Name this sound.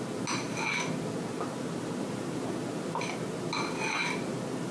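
spoon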